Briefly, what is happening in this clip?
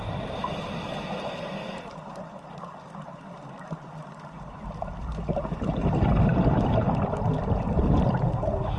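Underwater ambience picked up by a diving camera: muffled water rushing with bubbling and gurgling.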